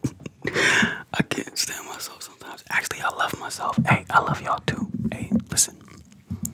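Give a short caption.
A man's whispers and mouth sounds right up against the microphone: wordless murmurs broken by many small clicks.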